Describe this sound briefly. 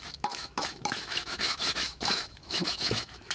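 Prawns and chili paste frying in an oiled wok while a wooden spatula stirs and tosses them.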